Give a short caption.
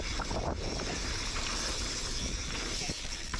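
Wind rushing over the action camera's microphone and mountain bike tyres rolling over a dry dirt trail at speed, a steady loud rumble with a heavy low end, broken by a few faint knocks from bumps.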